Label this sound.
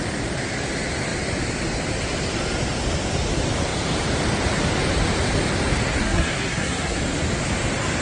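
ocean waves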